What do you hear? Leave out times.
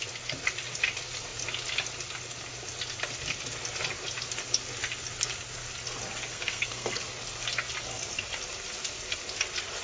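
Onion bhajis deep-frying in a pan of hot oil: faint, steady sizzling with many small scattered crackles.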